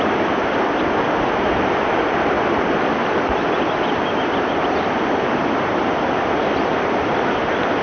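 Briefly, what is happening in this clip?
Steady outdoor rushing noise of wind and water, with a few faint, brief high notes.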